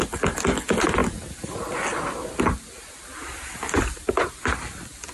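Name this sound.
high-chair tray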